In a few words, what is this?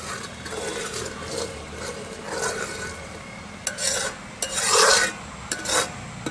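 ladle stirring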